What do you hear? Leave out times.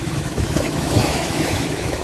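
Sea surf breaking and washing over a rocky shore.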